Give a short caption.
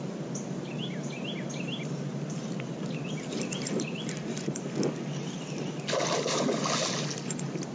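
Outdoor ambience by a pond: a steady low rush.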